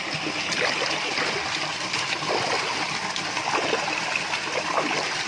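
Feet kicking in swimming-pool water, making small irregular splashes over a steady rush of water pouring into the pool from an inlet pipe.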